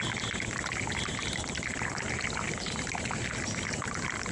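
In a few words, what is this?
stream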